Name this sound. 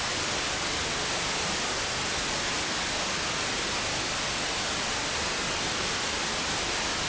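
radio static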